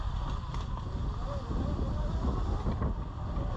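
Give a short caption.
Steady, uneven rumble and rattle of a Sur Ron electric dirt bike riding over rough, freshly cut trail, with wind buffeting the camera mic.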